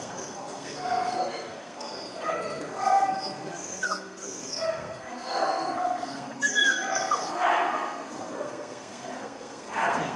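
A dog barking and yipping over and over in short, high yelps, with the loudest cluster about six seconds in.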